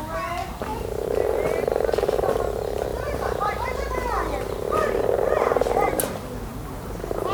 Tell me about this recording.
Dell pocket Park pond, mating frogs, kids playing in the playground